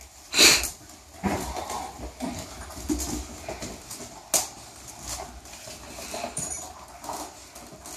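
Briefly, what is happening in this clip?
Dog snuffling and rummaging with its head in a wicker basket.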